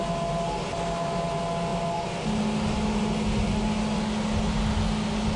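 SYIL X5 CNC mill cutting heat-treated 4140 steel with a small end mill: a steady hiss of machining noise over the spindle's hum. A lower steady hum joins about two and a half seconds in.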